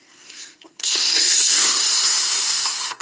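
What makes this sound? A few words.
breath hiss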